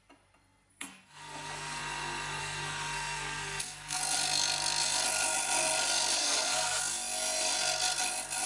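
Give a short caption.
Electric bench grinder running with a steady hum while a tempered steel plane-blade strip is ground on the wheel, the grinding coming and going in short passes.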